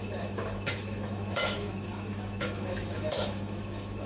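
Sharp metal-on-metal clinks and knocks, four of them a second or so apart, from hand work on a car shock absorber strut whose coil spring is held down in a lever-bar spring compressor; a steady low hum runs beneath.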